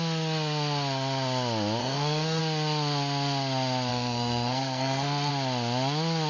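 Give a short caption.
Stihl chainsaw running at high revs while ripping lengthwise along a log to cut a plank.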